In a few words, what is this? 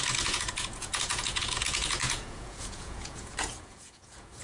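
keyboard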